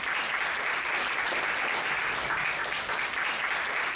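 Audience applauding at a steady level.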